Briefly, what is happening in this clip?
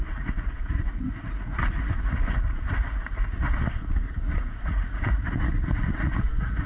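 Muffled rumbling and rubbing from a GoPro camera mounted on a moving dog's harness, with many irregular knocks.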